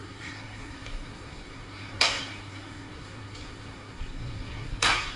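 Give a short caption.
Metal spoon knocking and scraping against a glass dish while scooping out wet batter: a handful of sharp clinks spread apart.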